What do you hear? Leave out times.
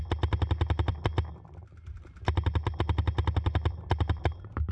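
Paintball marker fire.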